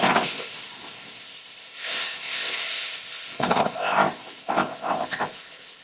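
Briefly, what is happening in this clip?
Valve vacuum tester's cup pressed onto a cylinder head's ports in turn.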